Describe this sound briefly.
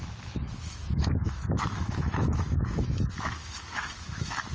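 A dog panting close to the microphone, quick even breaths, while it and the walker move through long grass with rustling and steps.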